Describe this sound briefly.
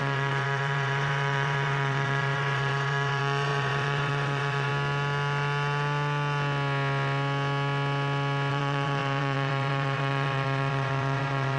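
DLE 20 single-cylinder two-stroke petrol engine of a radio-controlled aerobatic plane turning a 16x8 propeller, heard close up from a camera bolted under the fuselage.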